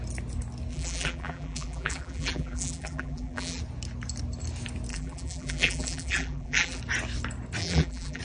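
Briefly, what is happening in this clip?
A Scottish terrier puppy and a West Highland white terrier play-fighting on a bed: scattered soft snaps, mouthing and bedding rustles.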